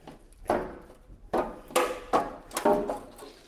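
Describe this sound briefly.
Scattered light metallic clinks and knocks from hand work on a steel van chassis frame.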